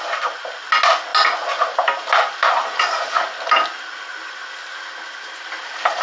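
Diced carrots and potatoes stirred with a spoon in a saucepan of hot oil: a run of sharp knocks and scrapes of the spoon against the pan, then a steady sizzle of the vegetables frying, and one more knock near the end.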